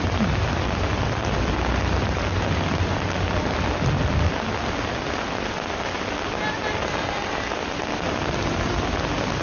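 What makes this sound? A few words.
rain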